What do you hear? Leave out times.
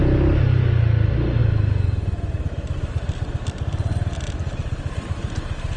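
Honda PCX scooter's single-cylinder four-stroke engine running as it is ridden, with steady road and wind noise on the microphone.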